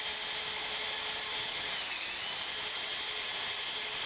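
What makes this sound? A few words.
electric drill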